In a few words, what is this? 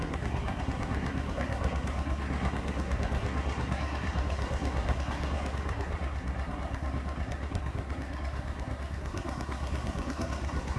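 motorcycle engine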